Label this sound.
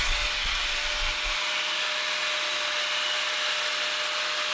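power tools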